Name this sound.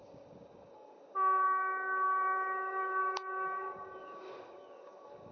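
train horn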